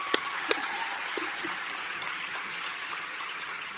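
Audience applauding, with a few sharper single claps near the start, slowly dying away.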